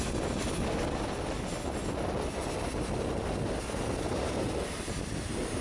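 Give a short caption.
JetCat P80 model jet turbine running at low power as the RC jet taxis.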